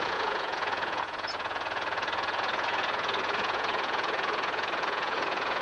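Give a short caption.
Farm tractor engine running steadily at idle.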